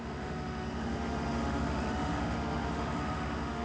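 A passenger ferry's engine running steadily under way, a loud low rumble with a fast, even pulse.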